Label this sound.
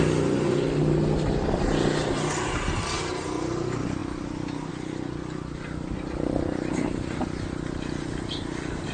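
motor vehicle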